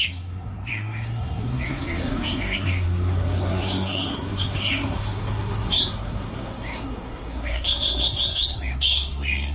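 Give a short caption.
Red-whiskered bulbul (merbah jambul) singing: short, bright chirping phrases repeated again and again.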